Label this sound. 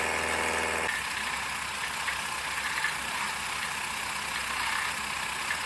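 light aircraft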